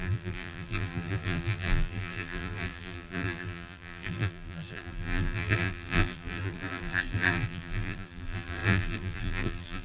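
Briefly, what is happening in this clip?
Dog scooter rolling and rattling over a bumpy dirt trail, with frequent knocks and jolts over a steady rushing noise.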